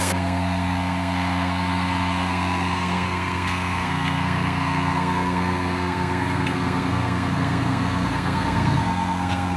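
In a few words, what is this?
air compressor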